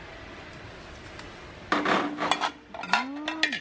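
Large glass canisters with metal lids being moved and set against each other on a metal store shelf: a cluster of sharp clinks and knocks with a short ring about halfway through, over a steady background hum.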